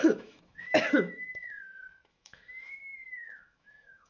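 Two short, loud bursts of voice, then whistling: several long held notes that glide slowly and sag downward in pitch.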